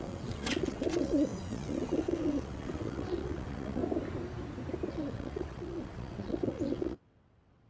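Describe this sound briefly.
Pigeons cooing over and over.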